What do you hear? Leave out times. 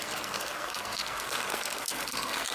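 O gauge model train running along garden track, its wheels rattling on the rails with many irregular clicks. It grows louder as it passes, fades away.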